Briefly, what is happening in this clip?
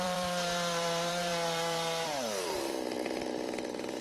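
Chainsaw running at full throttle, cutting poplar, its pitch sinking slowly.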